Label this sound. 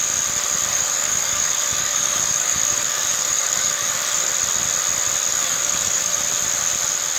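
angle grinder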